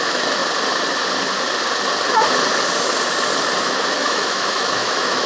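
Steady faint hiss of room tone, broken once, about two seconds in, by a single brief sharp sound.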